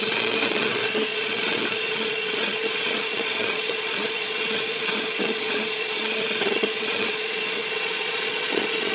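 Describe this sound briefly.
Kenwood electric hand mixer running steadily, its beaters whipping egg whites in a stainless steel bowl, with a constant motor hum.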